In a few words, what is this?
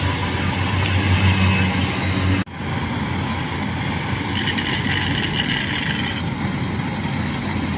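combine harvester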